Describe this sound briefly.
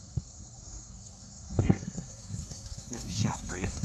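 Small splashes and drips of water as plastic toy scoop nets dip into a shallow inflatable pool.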